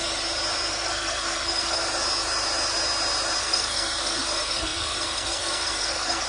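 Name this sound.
heat gun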